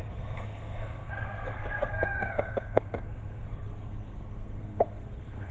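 A rooster crowing faintly, one drawn-out crow starting about a second in and lasting under two seconds, over a steady low hum. A single short click comes near the end.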